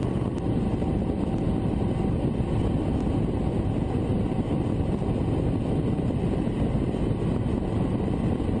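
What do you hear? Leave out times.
Honda CB1300 Super Bol d'Or's inline-four engine running at a steady expressway cruise, heard from a camera mounted on the motorcycle. The engine note holds steady, with no gear changes or throttle swells.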